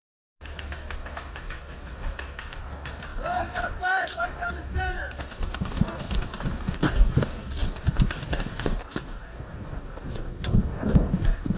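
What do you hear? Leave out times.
Rapid footsteps of a player running across dry pine-needle ground, with voices shouting in the background.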